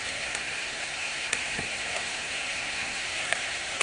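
Steady low hiss with a handful of faint, sharp clicks from a stylus tapping on a tablet screen during handwriting.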